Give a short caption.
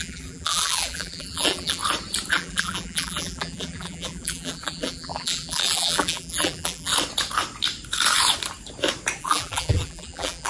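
Close-up chewing of a mouthful of mutton fat curry and rice: wet mouth clicks and smacks, coming at an irregular pace.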